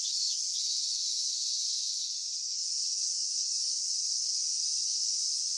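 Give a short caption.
Cicadas singing in a tree: a steady, high-pitched buzzing drone.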